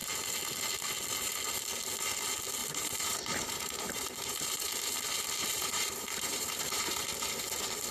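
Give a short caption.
Stick (arc) welding on a steel tube with a small inverter welder: the electric arc crackles and sizzles steadily.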